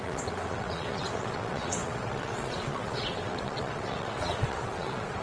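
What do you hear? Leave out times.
Small birds chirping: scattered short, high chirps over a steady outdoor hiss.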